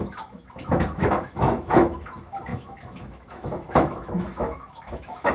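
Water sloshing and splashing in irregular bursts, with knocks of plastic fodder trays being handled on a rack.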